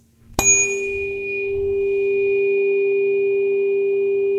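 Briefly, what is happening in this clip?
A Solfeggio-set tuning fork ringing a steady pure tone that slowly fades.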